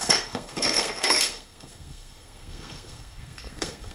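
Steel engine head studs and nuts clinking in their box as it is handled, several sharp metallic clinks in the first second and a half, then quieter handling and a single knock near the end.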